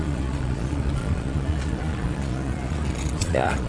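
Steady low background rumble, with a few faint short clicks near the end.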